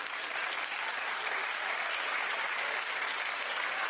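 Studio audience applauding, a steady dense patter of many hands clapping at once.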